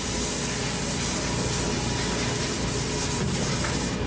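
Chalkboard eraser rubbing across a blackboard in steady strokes, a continuous scrubbing hiss that stops about four seconds in.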